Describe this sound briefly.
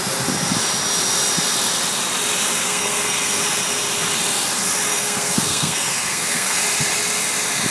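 E-flite Blade 450 electric RC helicopter hovering, its motor and rotor making a steady high whine whose pitch wavers up and down as it holds position.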